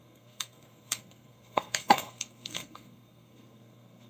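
A kitchen knife slicing an English cucumber, the blade knocking sharply on the surface beneath with each cut: a few irregular taps, coming quickest about two seconds in.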